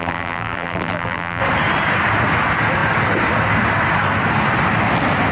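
Steady outdoor background noise, even and featureless, with no distinct events.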